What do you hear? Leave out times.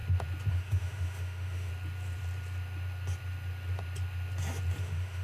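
A plastic palette knife scraping and tapping against a foam plate as gritty texture paste mixed with sand is stirred, in irregular small clicks and scrapes, over a steady low hum.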